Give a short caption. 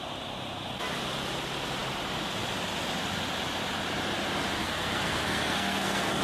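Jet airliner engine noise: a moment of one aircraft.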